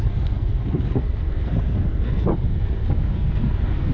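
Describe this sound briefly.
Wind buffeting an action camera's microphone on a moving gravel bike, a steady low rumble with scattered short knocks and rattles.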